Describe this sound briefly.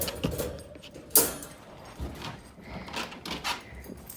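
Wire dog crate rattling and clanking as the dog scrambles out through the open door.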